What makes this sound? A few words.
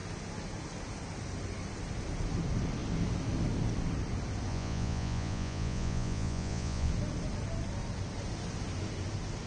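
rain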